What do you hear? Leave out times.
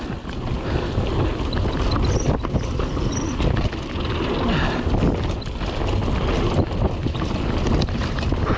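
Wind on a GoPro Hero 8's microphone over the rumble of a YT Capra mountain bike riding fast down a rough dirt trail. The bike rattles and knocks constantly as it goes over the bumps.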